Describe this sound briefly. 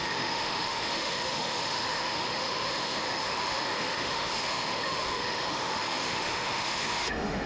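Jet fighter engines running at ground idle on the flight line: a steady high whine over a loud hiss.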